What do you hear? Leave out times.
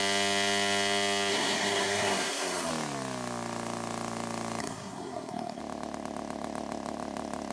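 PAW 60 RC model diesel engine, a two-stroke swinging a wooden propeller, started by hand with no electric starter.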